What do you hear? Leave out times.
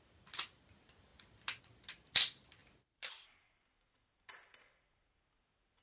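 Butterfly knife (balisong) being flipped.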